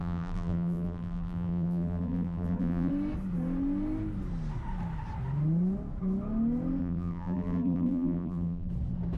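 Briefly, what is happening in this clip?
Nissan 350Z's 3.5-litre V6 revving up and dropping back again and again as the car is drifted through a figure-eight on wet tarmac, heard from inside the cabin.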